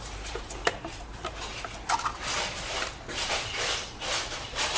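A spoon scraping thick sour cream out of a plastic tub into an enamel bowl: soft scraping with a few short clicks of the spoon against the tub.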